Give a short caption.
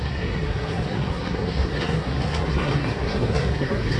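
A freight train's boxcars and refrigerator cars rolling past at speed: a steady heavy rumble with the clack of wheels over rail joints and a faint thin whine that comes and goes.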